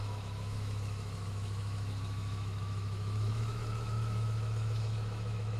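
Twin-turbo Lamborghini Huracan's V10 engine idling steadily as the car creeps forward.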